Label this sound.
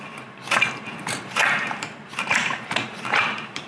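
oil gun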